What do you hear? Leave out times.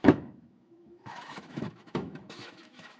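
Stainless-steel oven doors of a commercial gas cooker banging shut.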